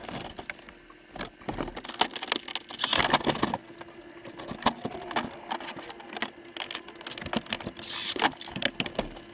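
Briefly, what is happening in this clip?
Cordless drill-driver backing screws out of a wooden bunk frame, running in repeated short bursts that rise and fall in pitch, with knocks and rattles of the tool and screws between the bursts.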